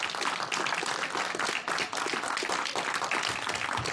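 A room of people applauding: dense, steady clapping from many hands.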